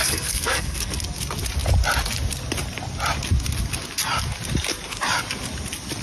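Footsteps and scuffs of a dog walk on a pavement, with the leashed pit bull pulling ahead: short irregular knocks and shuffles at an uneven pace.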